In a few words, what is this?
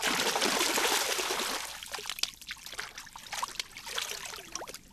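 water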